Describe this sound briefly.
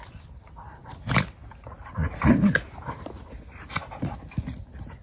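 Two dogs play-fighting.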